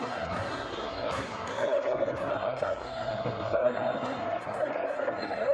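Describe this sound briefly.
Indoor hockey play in a large sports hall: sharp knocks of sticks striking the ball and the ball hitting the side boards, repeated at irregular moments. Underneath is a continuous wash of voices echoing in the hall.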